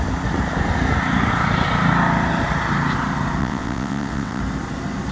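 Engine hum of a passing motor vehicle, swelling to its loudest about two seconds in and then fading.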